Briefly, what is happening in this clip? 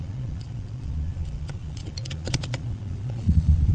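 Light clicks and ticks of small repair tools and phone parts being handled, over a steady low hum.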